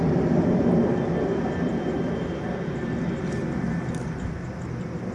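Jet engines of a formation of military display jets flying overhead, a low, steady noise that slowly fades as they pull away.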